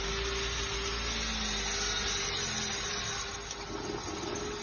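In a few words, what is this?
car engine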